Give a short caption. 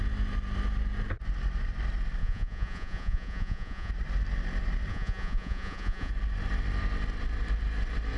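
Snowmobile engine running under way, its pitch rising and falling a few times as the throttle is eased off and opened again, with wind rushing on the microphone.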